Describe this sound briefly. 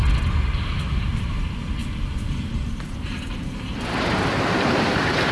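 Explosive charges going off at the base of a tall power-station smokestack in a controlled demolition.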